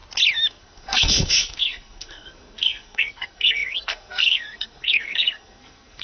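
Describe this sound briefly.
Small bird chirping over and over in quick, varied high chirps and short whistles.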